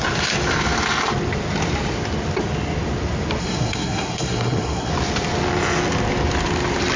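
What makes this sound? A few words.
background noise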